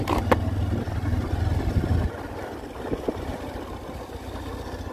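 Small commuter motorcycle's engine running as it is ridden slowly, steady and low, getting quieter about two seconds in. Two short clicks near the start.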